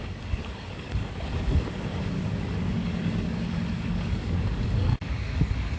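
Distant thunder rumbling low under a steady hiss of storm noise, breaking off for an instant about five seconds in.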